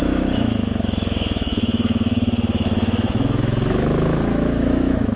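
Yamaha 686 cc single-cylinder ATV engine running at low trail speed, its pitch stepping up and down a few times as the throttle changes.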